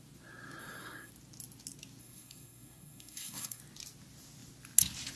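Hand wire crimper squeezing and working a small insulated connector onto an ignition wire: faint scattered clicks and crunches, with two sharper, louder clicks near the end.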